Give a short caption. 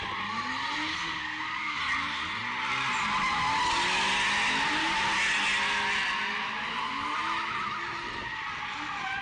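A car drifting: tyres squealing continuously while the engine revs rise and fall beneath.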